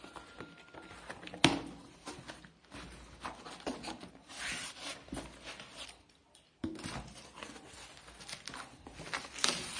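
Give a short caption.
Packing tape on a cardboard box being cut with scissors and torn, with scraping and rustling of the cardboard.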